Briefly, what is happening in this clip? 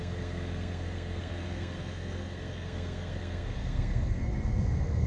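Cabin drone of a light single-engine airplane's engine in cruise, a steady deep hum.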